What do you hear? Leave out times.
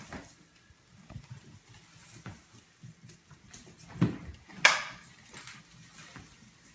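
Broom bristles brushing and tapping on a vinyl floor while a small puppy scrabbles at the broom head, its claws ticking on the floor. There are a few scattered small clicks and knocks.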